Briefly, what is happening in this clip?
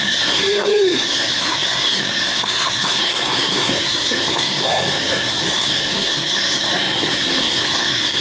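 Steady insect chorus, a continuous high buzz at two pitches. Scattered sharp clicks and rustles of dry leaves sound over it.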